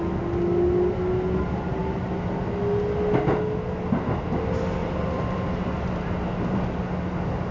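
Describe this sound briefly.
Keikyu New 1000 series train's Toyo IGBT-VVVF inverter and traction motors whining, the tone rising steadily in pitch as the train accelerates, heard inside the passenger car over the wheel and rail rumble.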